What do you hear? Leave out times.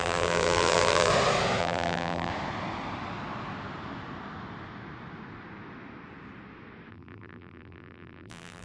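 Jet airliner passing by.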